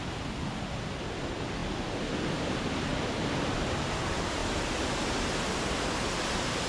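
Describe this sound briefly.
Waterfall of the Borovniščica stream swollen with high water: a steady, loud rushing of falling water.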